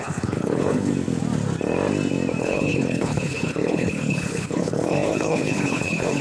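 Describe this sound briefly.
Motorcycle engines running and revving close by, rising and falling in pitch, amid a crowd's voices. A high shrill tone sounds on and off.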